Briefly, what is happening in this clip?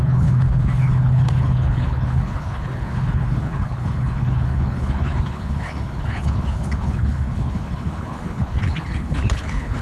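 Horse cantering on a sand arena, its hoofbeats coming as irregular low thuds.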